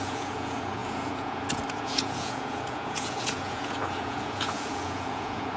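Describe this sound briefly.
Paper magazine pages turned by hand: two soft paper swishes with small crinkles and taps, over a faint steady hum.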